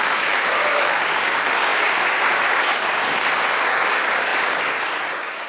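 Audience applauding steadily, fading out near the end.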